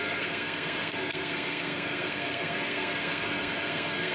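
Electric fans running steadily: an even rushing noise with a steady low hum under it. Two small clicks a little over a second in.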